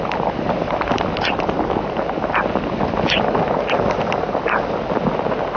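Heavy rain: a steady hiss of the downpour with irregular sharp ticks of drops striking close to the microphone, and rustling of wet waterproof clothing.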